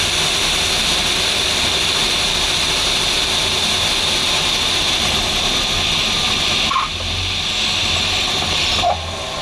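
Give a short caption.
Light single-engine propeller airplane's piston engine and propeller running at reduced power through final approach, touchdown and rollout, with wind rushing over the outside-mounted microphone.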